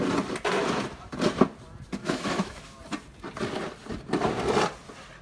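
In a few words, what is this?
snow shovel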